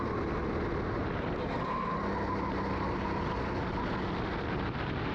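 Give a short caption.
Sodi racing kart's engine running at race speed.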